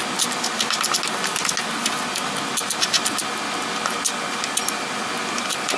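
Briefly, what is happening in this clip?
Metal spoon clinking and scraping irregularly against a ceramic bowl while stirring a thick, clumping glutinous rice flour and sugar paste.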